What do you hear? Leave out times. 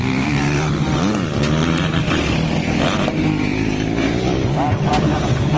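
Several motocross dirt bikes racing on a dirt track, their engines revving, the engine notes repeatedly rising and falling and overlapping.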